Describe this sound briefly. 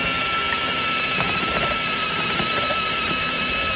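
Stock brushed electric drive motor of a kids' ride-on Audi R8 GT Spyder converted to radio control, whining as the car drives.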